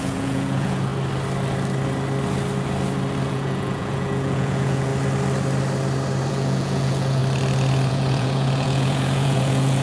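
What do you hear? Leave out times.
Small engines of lawn equipment running steadily, a walk-behind lawn mower together with a string trimmer, making one continuous drone.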